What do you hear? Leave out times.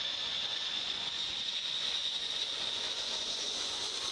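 Jet engines of a low-flying four-engine Airbus A340 airliner: a loud, steady rush with a high whine.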